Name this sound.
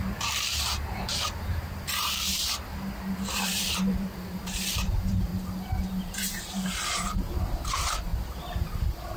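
trowel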